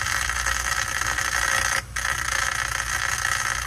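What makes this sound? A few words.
VHS tape playback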